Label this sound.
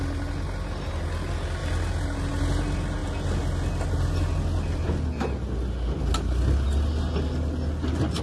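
backhoe loader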